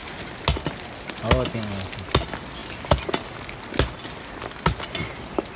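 Woody brush being chopped or broken through: a run of sharp, dry strikes about one a second, with a short voice call among them.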